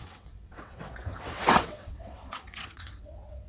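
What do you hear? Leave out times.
A person chewing boiled crayfish close to the microphone: wet chewing with many small crackles of shell and meat being bitten.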